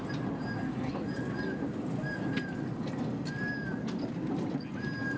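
Quarter-size miniature train rolling along its track: a steady rumble, with repeated short squeals of steel wheels on the rails and scattered sharp clicks.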